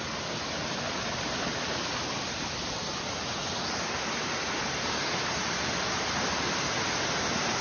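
Steady rush of a waterfall's falling water, growing a little louder over the seconds.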